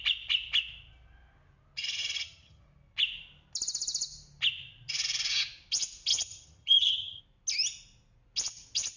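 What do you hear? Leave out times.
Masteran recording of caged songbirds (cucak cungkok, domestic canary and ciblek, the bar-winged prinia) singing in dense, fast "roll speed" bursts: short phrases of rapid repeated trill notes and high chattering runs following one another with brief gaps.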